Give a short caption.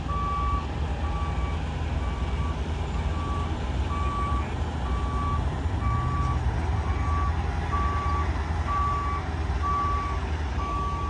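Truck backup alarm sounding a steady run of evenly spaced beeps on one pitch, over the low, steady running of a dump truck's diesel engine.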